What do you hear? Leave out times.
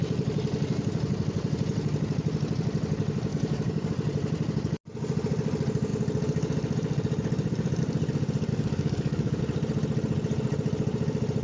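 Engine of an outrigger motorboat running steadily with a fast, even chug.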